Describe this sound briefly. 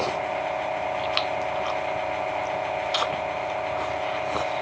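Eating sounds: scattered small sharp clicks of a fork against a ceramic ramekin, over a steady low hum.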